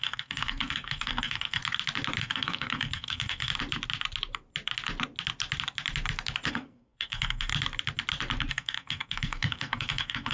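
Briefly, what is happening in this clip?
Fast typing on a Sangeo 65 custom mechanical keyboard with lubed Durock POM switches (Krytox 205g0), an aluminium plate and GMK keycaps: a dense run of keystroke clacks. The clacks are broken by a few short pauses.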